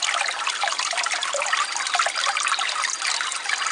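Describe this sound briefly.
Clear water trickling and babbling in a small spring-fed brook: a steady stream of fine splashes and drips.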